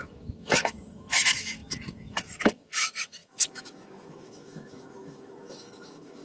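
A quick run of knocks and scrapes as a steel hatchet head and a board are handled and set down, the loudest about half a second in. After that comes the faint scratch of a pen drawing along the hatchet head on the board.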